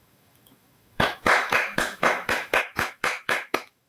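Hands clapping about a dozen times at an even pace of roughly four claps a second, starting about a second in; the last few claps are softer.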